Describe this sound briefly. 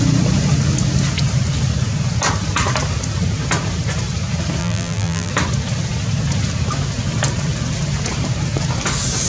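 A motor vehicle engine running steadily as a low rumble, with a few sharp clicks.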